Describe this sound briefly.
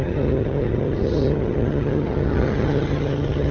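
Motorcycle engine running at a steady cruising speed, with road and wind noise, heard from the handlebars.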